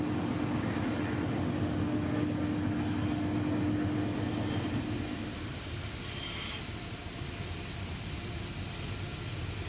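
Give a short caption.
Covered hopper wagons of a long freight train rolling past on a curve: a continuous rumble of wheels on rail, with a thin steady squeal from the wheels over it.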